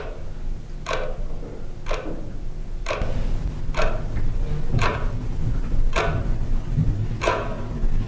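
Quartz wall clock ticking about once a second over a low steady hum, the ticks spacing out toward the end.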